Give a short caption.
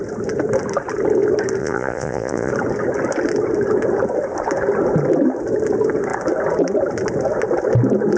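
Muffled sound recorded underwater: a steady watery rush with low gurgles and sweeps from the swimmer's movement.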